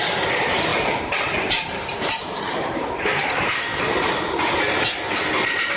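Steel-ball production line running: a steady mechanical clatter and rumble with irregular sharp clanks every second or so, as hot steel grinding balls roll through the chutes and ride the bucket hoist.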